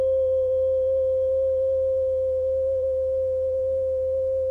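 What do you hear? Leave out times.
A steady pure tone at 528 Hz, slowly fading, over a faint low hum.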